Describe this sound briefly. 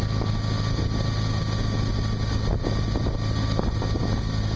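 Ski boat engine running steadily at towing speed as it pulls a water skier, a constant hum with rushing wake water and wind on the microphone.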